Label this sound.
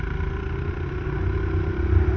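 motorcycle engine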